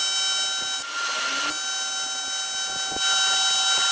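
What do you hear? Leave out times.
AC TIG welding arc on cast aluminum, a steady high-pitched buzz with a hiss.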